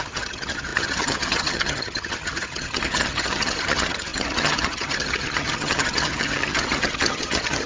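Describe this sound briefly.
Mountain bike ridden over a grassy, stony double track, heard from a handlebar-mounted camera: steady tyre rumble and crunch with frequent rattles and knocks, and wind buffeting the microphone.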